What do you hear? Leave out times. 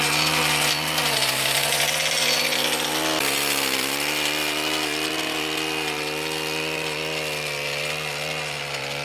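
Stihl gas stick edger running at high throttle while its blade cuts a sidewalk edge. The engine note wavers and dips as the blade bites into the turf, with a few sudden jumps in the sound.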